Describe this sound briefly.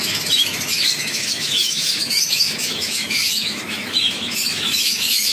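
A roomful of caged finches chirping and twittering continuously, many birds at once, with the odd flutter of wings.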